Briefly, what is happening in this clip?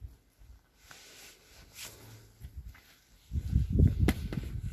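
Footsteps and garden-tool handling on loose soil.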